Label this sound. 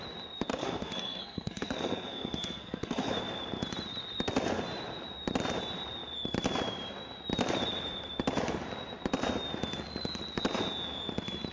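fireworks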